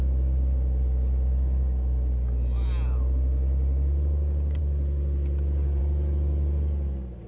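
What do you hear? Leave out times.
Vehicle engine pulling steadily under load with a loud, even low drone.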